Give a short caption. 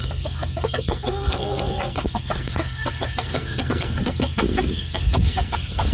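Caged gamefowl roosters clucking and calling.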